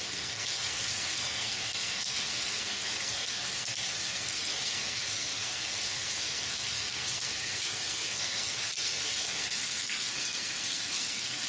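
Rain falling onto a pool of standing water: a steady hiss of many drops, with single close drop splashes standing out every second or so.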